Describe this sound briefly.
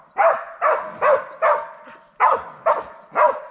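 Cattle dogs barking repeatedly as they work and hold cattle.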